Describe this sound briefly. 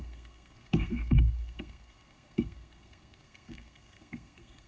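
Small waves slapping against a plastic kayak hull.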